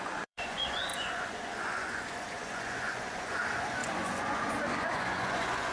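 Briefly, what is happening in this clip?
Outdoor ambience picked up by a camcorder's microphone.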